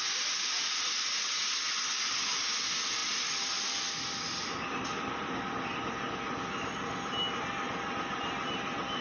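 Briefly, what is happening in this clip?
Compressed air hissing loudly from the air brake line as a CC201 diesel locomotive is uncoupled from its carriages.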